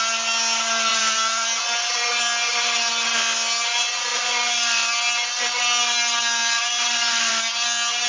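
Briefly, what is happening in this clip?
Porter-Cable oscillating multi-tool with a wood-cutting blade running steadily while cutting into the water-swollen particle board edge of a laminate countertop, its whine wavering slightly in pitch as the blade works through the board.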